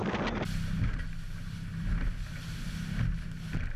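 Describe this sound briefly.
Boat engine running under way, a loud steady low drone with wind buffeting the microphone.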